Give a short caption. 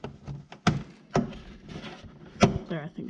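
Irregular clicks, knocks and rattles of hands handling and fitting a round plastic cover onto the back of a UTV headlight, with the camera being bumped around.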